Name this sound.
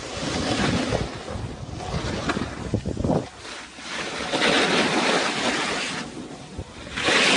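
wind noise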